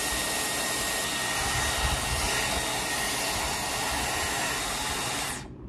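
Dyson Airwrap hair styler blowing air through its curling barrel, a steady rushing hiss, which cuts off suddenly near the end.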